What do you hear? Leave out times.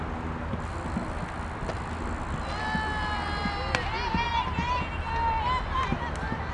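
Girls' high-pitched voices chanting and cheering in a long run of short repeated calls, the way softball players cheer from the dugout. One sharp smack comes late on.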